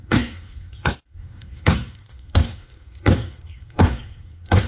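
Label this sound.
chopping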